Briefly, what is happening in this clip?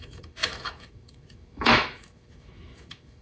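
Scattered small clicks and scrapes of hand tools and small metal hardware as the Z-probe jack is taken off the front of an X-Carve CNC machine.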